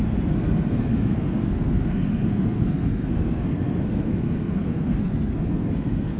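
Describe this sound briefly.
Boeing 737-700's CFM56-7B jet engines at takeoff thrust, heard from inside the cabin over the wing, with a steady low rumble of the wheels on the runway during the takeoff roll.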